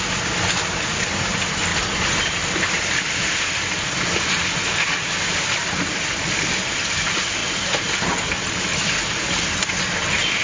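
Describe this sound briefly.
Hurricane-force eyewall winds of a Category 4 hurricane blowing with rain, a loud, dense, unbroken noise that holds steady with no letup.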